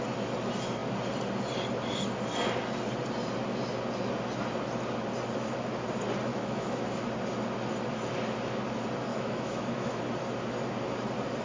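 Steel knife blade being worked back and forth on a whetstone during sharpening, a soft repeated scraping, over a steady mechanical hum.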